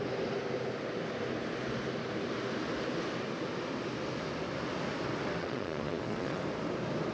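Engines of the Algoma Innovator, a 198 m Great Lakes bulk carrier, running as its stern passes close by: a steady, loud, low drone.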